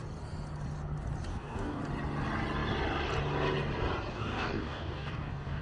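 Highway traffic: a steady engine drone, with a vehicle passing that swells to its loudest about three and a half seconds in and then eases off.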